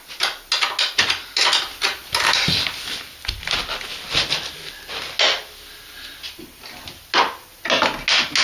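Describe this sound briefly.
Ratchet wrench clicking in quick runs of strokes, with short pauses and the odd clank of tools on metal, as bolts are worked loose on a snowmobile's front suspension to relieve the torsion bar and free the lower A-arm.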